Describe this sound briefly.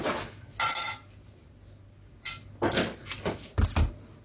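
Light handling sounds on a tabletop: scattered clicks, taps and knocks as small items are picked up and put down, including a roll of double-sided tape.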